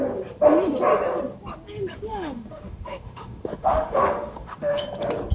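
Dogs vocalizing during rough play: a string of short yips and whines that bend up and down in pitch.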